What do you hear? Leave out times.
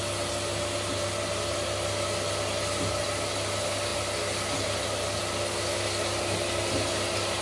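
Steady bubbling and hiss of a pot of khichdi liquid boiling on the stove, with a constant low hum underneath.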